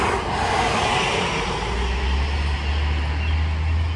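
Road traffic on a wet street: a steady hiss, with a low engine hum that comes in about halfway and holds.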